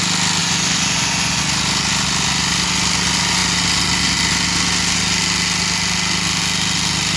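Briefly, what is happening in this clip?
Small petrol engine of a vibratory plate compactor running steadily at working speed while it settles freshly laid interlocking concrete paver blocks.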